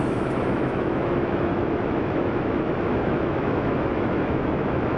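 Steady rushing roar of a high-pressure water release through a dam's outlet works, heard inside the concrete outlet tunnel.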